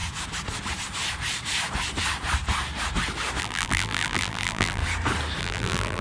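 Horsehair brush scrubbing a wet, cleaner-lathered fabric convertible top in quick back-and-forth strokes, about five or six a second.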